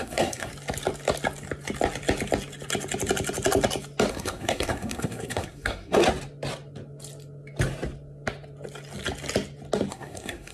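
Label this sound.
spoon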